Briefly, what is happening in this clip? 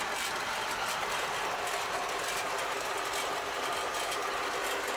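Fortschritt E303 self-propelled hay mower running steadily, heard from inside its cab: an even engine and machinery drone with a few steady whining tones.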